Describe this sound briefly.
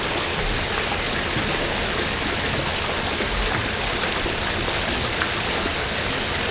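Steady hiss of running or falling water.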